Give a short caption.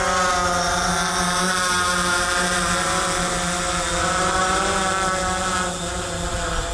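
DJI Phantom 4 quadcopter's propellers whining as it climbs.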